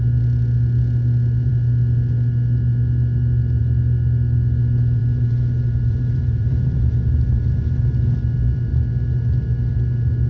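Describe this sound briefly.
ATR turboprop's engine and propeller heard from inside the cabin during the takeoff roll.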